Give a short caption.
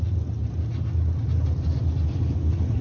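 Dirt-track modified race cars driving past one after another, their engines running loud with a low rumble that swells and eases as each car passes.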